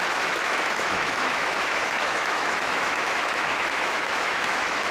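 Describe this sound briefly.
Large audience applauding: a steady, sustained round of clapping that holds at an even level throughout.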